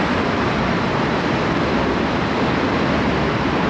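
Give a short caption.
Steady, even rushing background noise of an open-air metro platform, with no distinct events and no train passing.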